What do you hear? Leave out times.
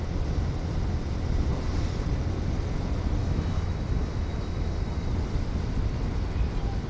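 Motorcycle engine running steadily at road speed, its drone stepping in pitch now and then.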